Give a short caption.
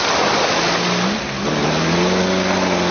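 1984 Datsun/Nissan pickup truck engine revving up and dropping back again and again as it drives through mud, over a steady hiss.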